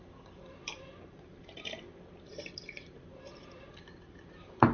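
Eating and drinking sounds up close: a few small wet clicks and crackles, then one loud knock about four and a half seconds in.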